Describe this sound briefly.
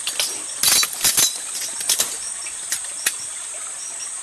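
A blade chopping into a woody liana.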